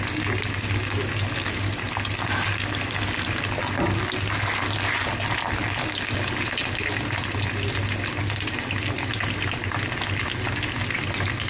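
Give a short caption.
Marinated steak frying in hot oil in a pan.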